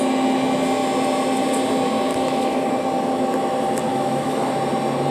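Steady hum inside an elevator car, with a few faint clicks.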